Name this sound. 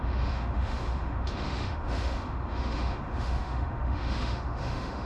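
water sloshing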